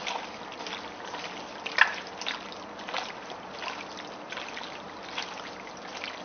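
Wet squelching and squishing of raw chicken neck meat being kneaded by a nitrile-gloved hand with seasoning and sesame oil in a glass bowl: short, irregular squelches, the sharpest about one and a half seconds in.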